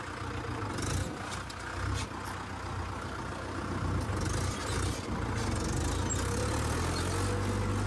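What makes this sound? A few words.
diesel engine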